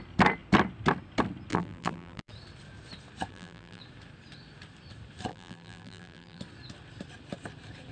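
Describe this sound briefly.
Wooden pestle pounding in a wooden mortar and a knife cutting limes on a wooden chopping board.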